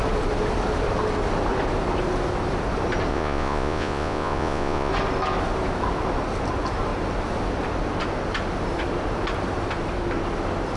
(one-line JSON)
{"title": "Alkmaar, Nederland - Wind en Bells", "date": "2014-04-25 18:01:00", "description": "Alkmaar (shotgun and ambisonics)", "latitude": "52.66", "longitude": "4.76", "altitude": "1", "timezone": "Europe/Amsterdam"}